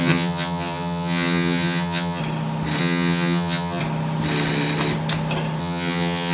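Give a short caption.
Kar-Pol 216 pneumatic seed-tray seeder running with a steady motor hum.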